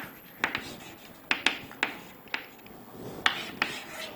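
Chalk writing on a chalkboard: a string of sharp, irregular taps and short scratchy strokes as a word is written and underlined.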